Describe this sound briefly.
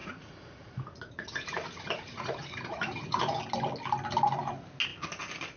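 Glass and bottle clinking on a stainless-steel kitchen counter, and wine glugging as it is poured into a glass.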